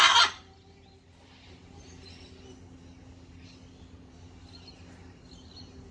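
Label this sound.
parrot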